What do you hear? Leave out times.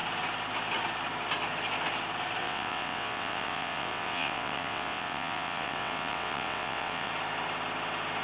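LS G3033H compact tractor's three-cylinder diesel engine running steadily at constant speed while it powers the LB1100 backhoe's hydraulics digging out a stump.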